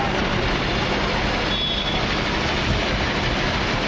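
Refuse truck running with a steady low hum as its Terberg hydraulic bin lifter raises a four-wheeled commercial bin to tip it into the rear hopper, with a brief high squeal about two seconds in.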